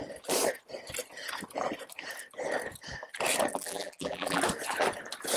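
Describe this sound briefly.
Mountain bike rattling and knocking over rough trail in quick, irregular bursts, mixed with the rider's hard, panting breath.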